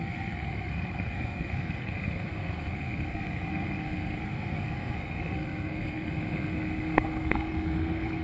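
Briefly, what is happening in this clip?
Cabin noise of a Boeing 737-800 climbing after takeoff, heard at a window seat beside the wing: the steady rushing noise of its CFM56 jet engines and airflow, with a steady hum.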